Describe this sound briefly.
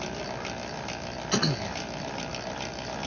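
Milling machine running steadily while its cutter mills a helical groove in a metal workpiece.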